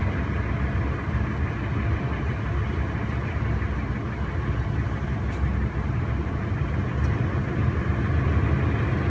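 Steady low rumble of a car's engine running, a little louder in the last couple of seconds.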